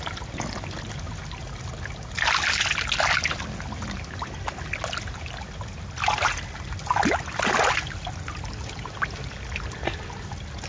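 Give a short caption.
Hands splashing and sloshing in shallow muddy water in irregular short bursts, groping through the mud for fish.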